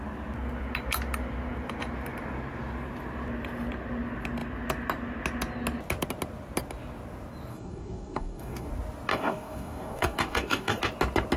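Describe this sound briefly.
Water running from a plastic bottle into a moka pot's lower chamber with a low steady tone and a few small clicks of handling. After it stops.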